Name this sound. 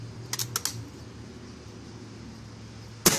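paintball marker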